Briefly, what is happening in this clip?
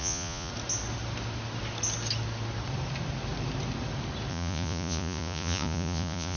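Outdoor ambience at a bird feeder.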